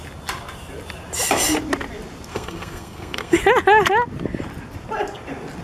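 Brief, unworded voice sounds from the people on the dock: a short breathy burst about a second in, then a quick run of four or five rising-and-falling vocal notes about three and a half seconds in.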